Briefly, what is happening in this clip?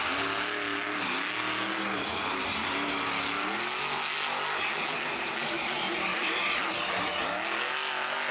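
Monster truck's supercharged V8 engine revving hard, its pitch rising and falling again and again as the throttle is worked.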